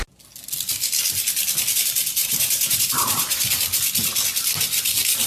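A French bulldog scampering on a hardwood floor: a fast, steady rasping scratch with scattered soft thumps of its paws, and one short higher sound about three seconds in.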